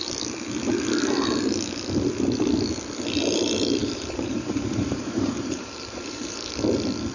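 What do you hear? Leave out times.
A small motorcycle's engine running as it rides along a road, heard from the handlebars with an uneven, pulsing sound.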